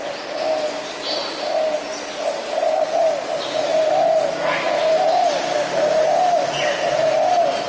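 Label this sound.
dove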